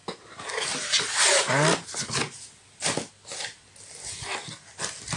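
Cardboard headphone box being opened and its lid and packing handled, with scattered taps, clicks and rustles. About one and a half seconds in, a short whining cry that drops in pitch.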